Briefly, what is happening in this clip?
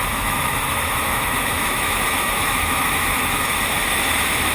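Steady rush of wind over an action camera's microphone.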